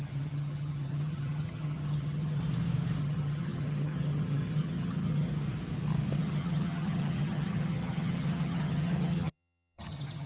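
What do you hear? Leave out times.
Steady low engine rumble, like a motor vehicle running, growing gradually louder until it cuts out abruptly for a moment and comes back quieter.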